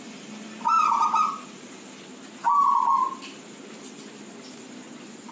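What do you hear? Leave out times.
Zebra dove (perkutut) cooing.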